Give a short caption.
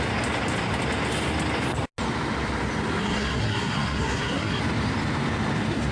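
Intercity coach buses running and pulling out of a bus station gate, a steady engine rumble over traffic noise.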